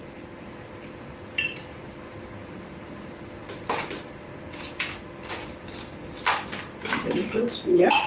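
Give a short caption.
Scattered light clinks and knocks of a plate, fork and metal tray as fried fish pieces are set down and the plate is scraped, one clink ringing briefly.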